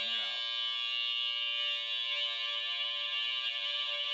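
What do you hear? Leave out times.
Smoke detector horn sounding a loud, steady, unbroken shrill tone, set off by smoke held up to it from a can.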